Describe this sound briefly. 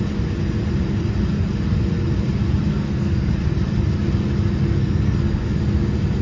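Cabin noise inside a Boeing 787-10 taxiing: a steady rumble with the engines' even hum at low taxi power.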